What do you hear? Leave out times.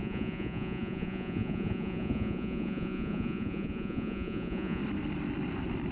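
Dirt-track race car engine running hard at racing speed, heard from inside the cockpit.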